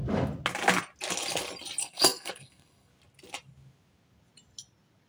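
Hands rummaging through a pile of costume jewellery: metal pieces clinking and rustling against plastic bags for the first two seconds or so, then a few single sharp clicks and small taps.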